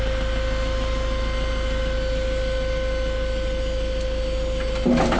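Iveco Daily tipper truck running with a steady whine and hum. About five seconds in, a sudden rough rattling, crackling noise starts over it.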